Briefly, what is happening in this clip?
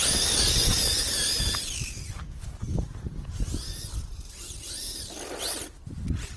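Brushless electric HPI Baja RC buggy driving on grass, its motor and drivetrain whining up and down in pitch through several bursts of acceleration, over a low rumble.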